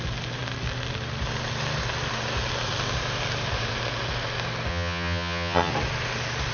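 Onions and mushrooms sizzling in a hot cast iron Dutch oven on the grill, a steady hiss that grows stronger about a second in as Worcestershire sauce goes into the pot. There is one short tap near five and a half seconds in.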